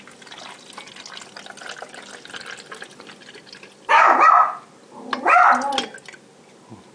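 A dog barks a few times, loud and short, starting about three and a half seconds in. Under it is a faint trickle of water being poured from a kettle into a drip coffee maker's reservoir.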